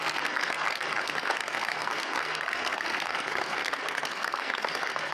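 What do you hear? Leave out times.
Audience applauding: dense, steady clapping that starts abruptly and stays loud throughout.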